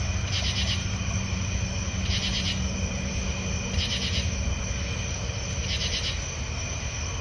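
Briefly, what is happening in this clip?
Night insect chorus.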